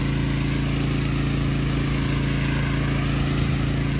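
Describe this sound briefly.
Pressure washer running steadily while its foam cannon sprays a hissing stream of snow foam.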